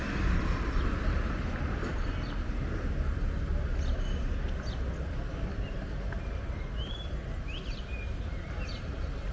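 Small birds chirping in scattered short calls over a steady low rumble of outdoor background noise.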